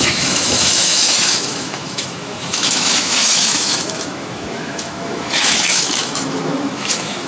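A push broom's stiff bristles swishing and scraping over dry leaf litter and bare soil in several irregular strokes.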